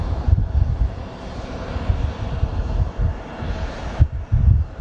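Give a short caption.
Aircraft engine noise.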